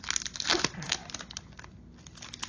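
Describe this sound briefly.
Foil wrapper of a trading-card pack crinkling and tearing open.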